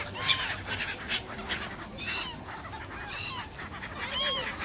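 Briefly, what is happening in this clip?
A flock of black-headed gulls calling over water.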